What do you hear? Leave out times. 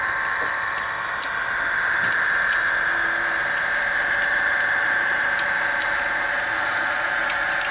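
Bachmann OO gauge London Underground S-Stock model train running on the layout track.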